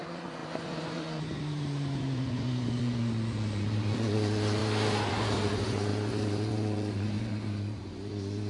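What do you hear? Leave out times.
Motorcycle engines passing one after another through a hairpin bend, their revs rising as the riders accelerate and falling as they back off.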